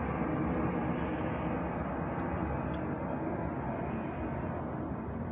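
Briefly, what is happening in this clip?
Jet noise from an Embraer E175's two GE CF34-8E turbofans as the airliner climbs away overhead, a steady sound slowly fading as it recedes.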